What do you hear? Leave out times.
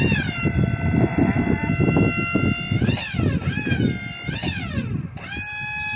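Wood-Mizer sawmill's hydraulics working the log turner to roll a squared cant: a high whine over the running engine.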